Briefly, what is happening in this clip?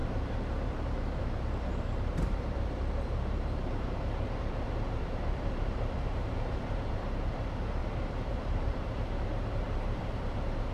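Heavy truck diesel engines running steadily.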